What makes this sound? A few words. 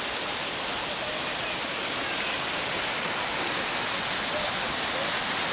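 waterfall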